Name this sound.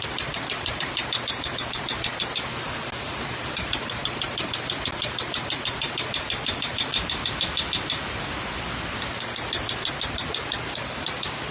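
brush tapping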